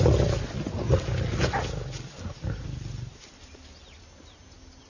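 Several lions growling while squabbling over a small kill, a baboon. The growling stops about three seconds in, leaving a quiet background.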